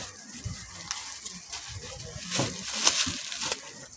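Clear plastic garment bags rustling and crinkling as packaged clothes are handled, in irregular crackles that are loudest about two to three seconds in.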